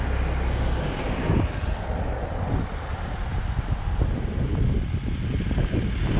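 Car driving along a road, heard from inside the cabin: steady engine and road noise with an uneven low rumble.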